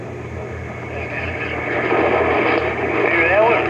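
Static and band noise from an AM radio receiver on the 11-metre band. Faint, warbling voices of distant stations come up through the noise near the end, over a steady low hum.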